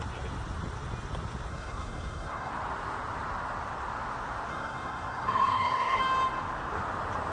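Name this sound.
car horn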